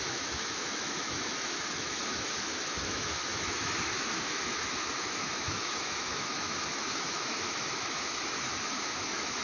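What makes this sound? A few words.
dam overflow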